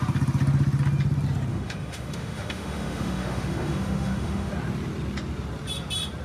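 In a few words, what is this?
engine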